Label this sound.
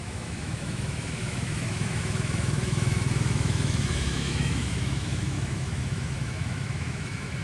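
vehicle engine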